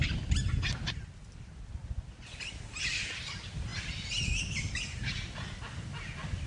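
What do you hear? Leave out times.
Wind buffeting the microphone in low, gusty rumbles.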